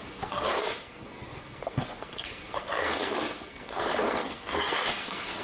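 A man slurping and chewing instant noodles in black-bean sauce off chopsticks: four noisy slurps, one about half a second in and three close together in the second half, with wet chewing between, close to the microphone.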